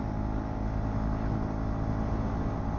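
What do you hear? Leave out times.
KTM Duke 250's single-cylinder engine running at a steady pitch while cruising in fifth gear at highway speed, heard from the rider's helmet camera with wind rushing over it.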